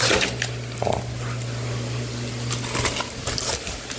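Kitchen knife slicing through packing tape and cardboard wrapping, with scattered crackles and scrapes of the tape, over a steady low hum.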